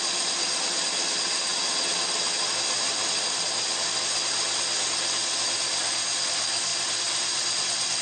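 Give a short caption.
Hilti DD 350 diamond core drill running steadily, its 122 mm wet core bit cutting into reinforced concrete, with the water vacuum extracting the cooling water at the collection ring.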